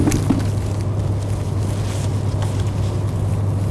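A steady low room hum, with a few soft taps and rustles near the start from kittens moving about on towels and bedding.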